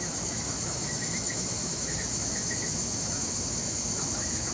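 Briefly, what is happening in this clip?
Cicada buzzing: a steady, high-pitched drone that holds without a break.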